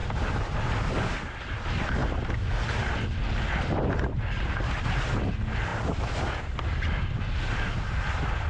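Wind buffeting the microphone while skiing downhill, with skis hissing and scraping over the snow in repeated turns.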